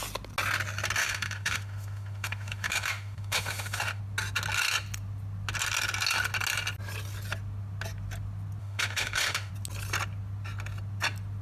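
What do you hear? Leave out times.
Metal-backed acrylic hair clips clinking and clattering against each other and a clear plastic drawer as a hand picks through them, in short irregular bursts. A steady low hum runs underneath.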